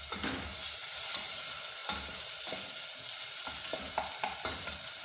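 Chopped onions sizzling in hot oil in a stainless steel pot while a wooden spoon stirs them, with irregular scrapes and light knocks of the spoon against the pot.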